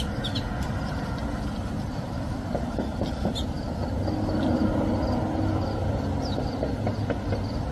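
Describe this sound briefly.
A steady low machine hum.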